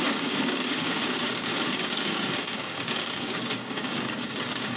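Electric countertop blender running at full speed, blending strawberries with milk into a milkshake, then switched off suddenly near the end.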